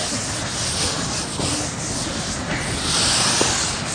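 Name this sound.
chalkboard eraser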